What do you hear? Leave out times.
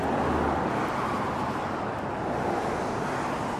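Road traffic on the adjacent bridge lanes: a steady hiss of passing cars' tyres.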